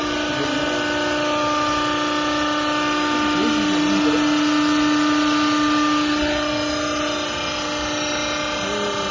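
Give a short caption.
Electric motor and hydraulic pump of a vertical used-clothing baler running with a steady hum.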